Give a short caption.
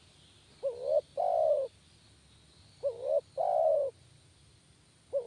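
Spotted dove cooing.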